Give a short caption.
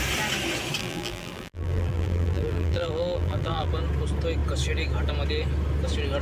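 Steady low road and engine drone inside a car cruising on a highway.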